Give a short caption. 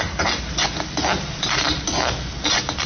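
Perforated steel ladle stirring and scraping an onion-tomato masala around a kadai.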